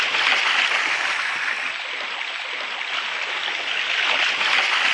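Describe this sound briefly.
Water lapping and gurgling close to the microphone, a steady hiss with small splashy ticks.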